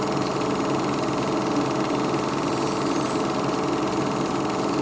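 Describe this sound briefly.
Film projector running steadily, a continuous mechanical whir and clatter with no change throughout.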